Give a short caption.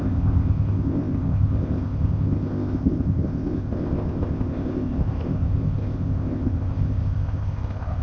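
2013 Honda CRF450R's single-cylinder four-stroke engine running as the dirt bike rides rough single track, rising and falling with the throttle, with several brief louder bursts of throttle.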